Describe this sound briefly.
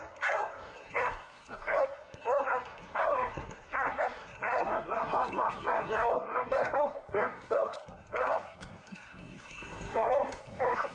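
Hunting dogs barking rapidly and without let-up, the excited barking of hounds baying a wild boar.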